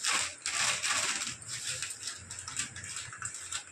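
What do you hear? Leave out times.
Plastic spice packet of dried fenugreek leaves (kasuri methi) crinkling and being tapped as the leaves are shaken out over a bowl of flour.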